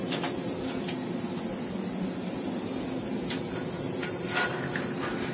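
Steady machine-shop hum and hiss, with a few light clicks and clinks of small metal parts being handled at a milling machine's table; the two sharpest clicks come near the end.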